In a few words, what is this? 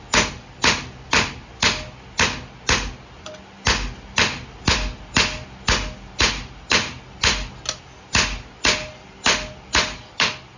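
hammer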